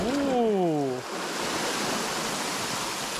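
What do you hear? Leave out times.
Sea water washing and splashing against the foot of rocks close by, a steady rush of surf.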